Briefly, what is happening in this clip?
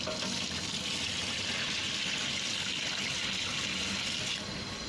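Kitchen tap water running into a pot of rice as it is rinsed.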